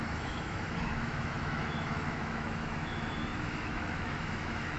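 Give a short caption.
Steady low rumble of distant road traffic and running vehicle engines, a constant hum with no distinct events.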